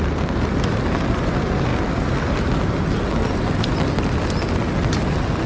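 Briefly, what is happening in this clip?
Steady outdoor rain noise with a low rumble underneath and scattered faint ticks of drops.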